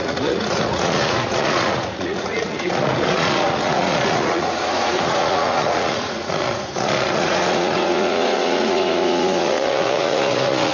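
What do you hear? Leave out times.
Turbocharged twin-cylinder drag-racing motorcycle engines running loud, revved up and down several times.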